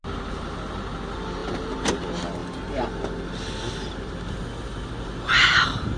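Steady road noise of a car driving, a low rumble of tyres and engine heard from inside the cabin. It is broken by a couple of light clicks about two and three seconds in and a short, loud rush of hissing noise near the end.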